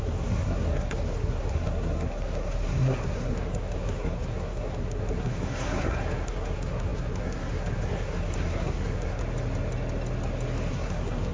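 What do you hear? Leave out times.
Car driving along a road: a steady low drone of engine and tyre noise.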